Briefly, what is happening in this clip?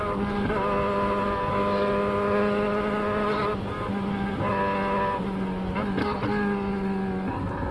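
Yamaha XJ6's 600 cc inline-four through a straight-piped 4-into-1 exhaust, heard from the saddle under hard riding.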